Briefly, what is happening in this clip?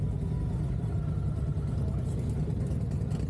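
Harley-Davidson V-twin motorcycle engine running steadily.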